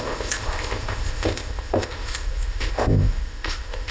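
Footsteps of several people walking in through a doorway, with keys jingling; a heavier step lands about three seconds in.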